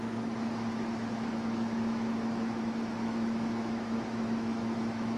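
MTA R160 subway train standing at the platform, humming steadily: one constant low tone over an even rushing noise from its air-conditioning and electrical equipment.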